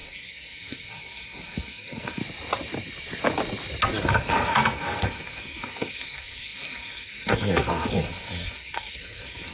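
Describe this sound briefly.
Crickets chirring steadily, with scattered knocks and clinks as glass canning jars of tomatoes are handled and set into a large pot of hot water for canning.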